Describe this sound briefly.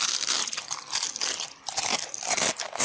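Dense, crisp crunching and crackling: many sharp ticks close together with a few short lulls.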